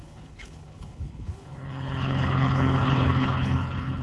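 A motor vehicle engine running close by at a steady pitch, growing louder about halfway through and fading away near the end.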